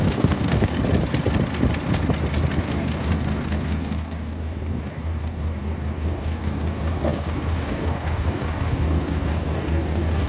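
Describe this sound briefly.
1979 Chevrolet C70 truck's gasoline V8 idling steadily, heard up close at the open engine bay.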